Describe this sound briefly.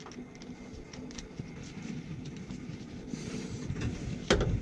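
Scattered knocks, clicks and clinks of metal parts being handled while a replacement boiler inducer motor is fitted and lined up with its bolt holes.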